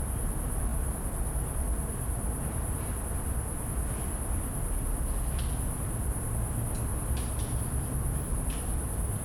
a late summer cricket in the backyard at midnight
Berlin, Germany, 4 September 2011